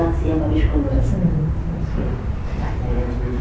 Maribor, Kibla - a silent place under the roof
Maribor, Slovenia, 18 November 2011, ~14:00